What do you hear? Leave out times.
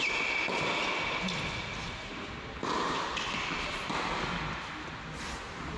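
Tennis rally on an indoor hard court: the ball struck by rackets and bouncing, each hit echoing around the hall.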